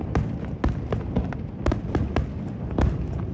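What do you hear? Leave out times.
Aerial firework shells going off in quick succession.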